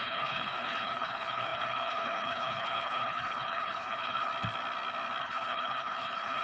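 Steady background hiss with a constant faint high hum, and one soft low thump about four and a half seconds in.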